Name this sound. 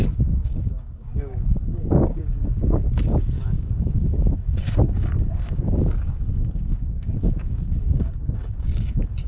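shovel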